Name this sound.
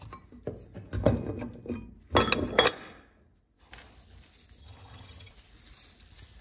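meat grinder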